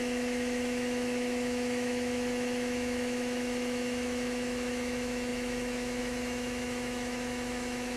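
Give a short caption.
Steady machine hum from a heavy hub turner's drive as it rotates a wind-turbine hub: a low tone with its octave above.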